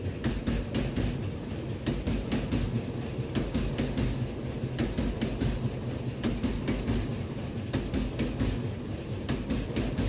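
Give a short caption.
R188 subway train on an elevated track passing close by. A steady rumble comes first.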